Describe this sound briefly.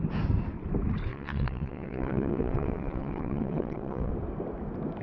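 Sea water sloshing and lapping around a bodyboard at the surface, with wind noise on the microphone. A few short, sharp splashes stand out.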